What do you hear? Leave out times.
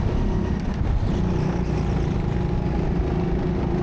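A go-kart heard from the driver's seat while racing.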